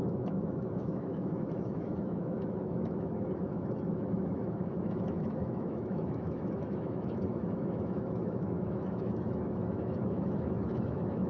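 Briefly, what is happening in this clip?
Dump truck's diesel engine and road noise, a steady low drone while the truck drives.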